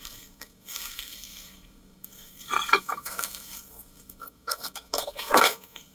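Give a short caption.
Small metal parts and tools clinking and clicking as they are handled during a carburetor teardown.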